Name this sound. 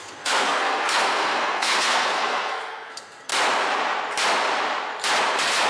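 pistol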